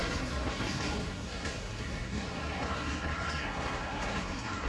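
Freight train's boxcars rolling past on the rails, a heavy steady rumble of wheels that eases slightly as the end of the train draws away. From about halfway a steady several-tone whine joins in.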